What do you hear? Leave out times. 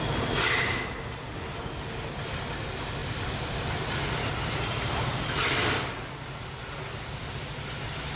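N&W 611, a J-class 4-8-4 steam locomotive, working slowly and hard to move a heavy excursion train.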